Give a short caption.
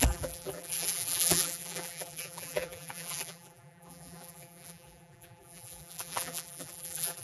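Hands handling iPad Pro packaging: crinkling and rustling of the wrapping, with a few sharp knocks and thumps.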